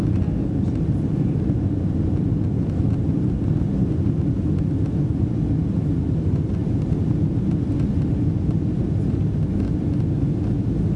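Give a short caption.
Steady low drone inside the passenger cabin of a Boeing 777-200 in flight: engine and airflow noise through the fuselage.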